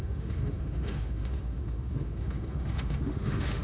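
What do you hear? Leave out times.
Steady low rumble of a car's engine and tyres heard from inside the cabin while driving slowly.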